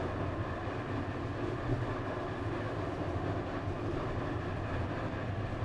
Poznan, Wild district - tram line 8
riding two stops on an old, rattling tram towards Lazarz district. (sony d50)